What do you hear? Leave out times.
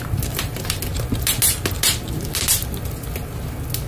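Dachshund puppies' claws clicking and scrabbling on a hardwood floor as they run and tussle, in irregular clusters of sharp ticks.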